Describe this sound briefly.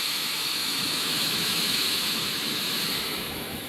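Fatty meats and cubes of pork leg searing in oil in a large plow-disc pan over a hot wood fire, a steady sizzle broken by sharp clicks and scrapes of a spatula against the metal as the meat is stirred.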